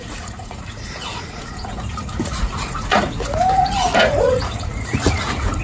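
Small garden water fountain bubbling and splashing over slate stones in a wooden half-barrel, disturbed by a hand in the spout. About halfway through come two sharp knocks a second apart, with a brief rising-and-falling tone between them.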